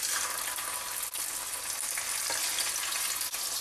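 Pieces of desalted salt cod (bacalao) sizzling as they fry in hot oil in a nonstick pan: a steady, even hiss with fine crackling.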